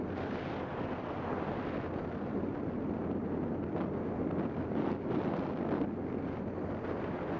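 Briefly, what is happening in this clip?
Wind buffeting the microphone of a camera on a moving motorcycle, a steady rushing that swells and dips, with the motorcycle's engine and road noise underneath.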